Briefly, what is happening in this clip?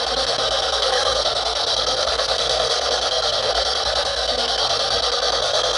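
SB-7 spirit box sweeping through radio frequencies, giving off a steady hiss of radio static.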